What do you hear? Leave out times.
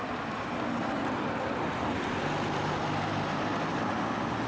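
Team support car's engine running as it follows a time-trial cyclist past, with tyre and road noise, getting louder as it comes close. Near the two-thirds mark the sound cuts abruptly to louder traffic rumble with scattered clicks.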